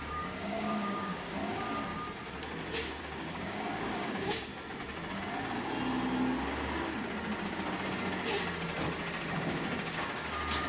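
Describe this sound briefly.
Peterbilt front-loader garbage truck working a dumpster: its diesel engine runs and revs as the hydraulic forks lift.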